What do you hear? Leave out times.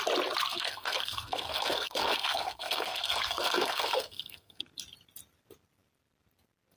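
Hands swishing and rubbing chunks of peeled yam in a basin of water, with splashing and dripping as pieces are lifted out. The sound comes in bursts.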